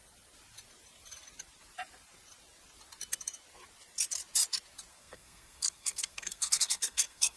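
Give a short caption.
Ratchet wrench clicking in several quick runs as it turns the finned exhaust pipe nut on a motorcycle engine's cylinder head.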